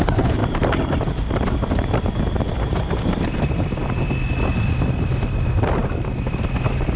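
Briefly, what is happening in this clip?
Wind buffeting the microphone of a camera on a moving motorcycle at road speed: a loud, steady low rushing.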